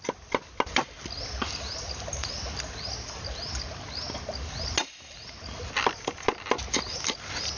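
A heavy cleaver chopping on a wooden chopping board in quick, even strokes of about four a second, mincing turmeric and lemongrass. The chopping stops for a few seconds, with one single strike in the pause, and starts again near the end. A high chirp repeats about twice a second during the pause.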